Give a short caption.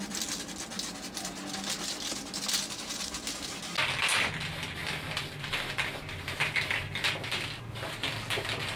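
Aerosol spray paint can hissing in repeated short bursts while paint is sprayed along a motorcycle exhaust pipe.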